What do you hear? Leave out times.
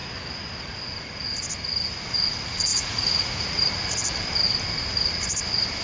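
Natural animal sounds.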